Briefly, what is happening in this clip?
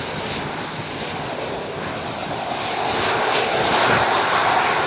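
Boeing 737-500's CFM56-3 turbofan engines running at low power as the airliner rolls out and taxis off the runway.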